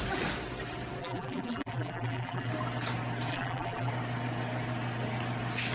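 A steady low hum with a few faint taps and scuffs over it; a brief dropout about one and a half seconds in, after which the hum is louder.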